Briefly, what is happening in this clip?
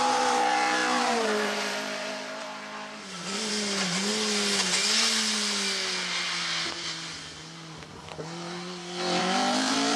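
Opel Kadett C City hillclimb race car's engine at full throttle, rising in pitch through each gear with sharp drops at the gear changes, and easing off for corners several times.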